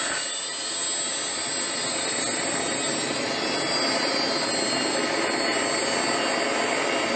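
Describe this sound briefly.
A small homemade can-built jet engine spooling up.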